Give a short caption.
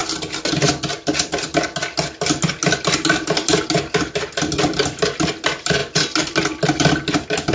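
Wire whisk beating heavy whipping cream and sugar in a stainless steel bowl.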